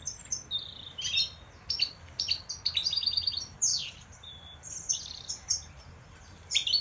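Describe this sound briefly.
European goldfinches singing: bursts of quick, high twittering chirps and trills, phrase after phrase with short pauses between.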